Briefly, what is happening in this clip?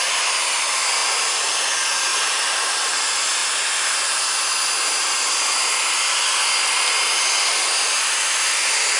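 Electric hot-air blower running continuously: a steady rush of air with a faint motor whine.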